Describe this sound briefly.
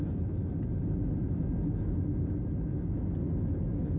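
Airbus A320-family airliner's jet engines heard from inside the cabin.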